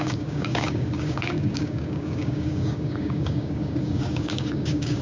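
Paper sticker sheets being handled and stickers picked off: scattered short rustles and light taps over a steady low hum.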